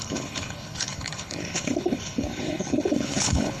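Domestic King-cross pigeons in a cage, cooing in short low pulses and stirring their wings. A single sharp slap, the loudest sound, comes about three-quarters of the way through.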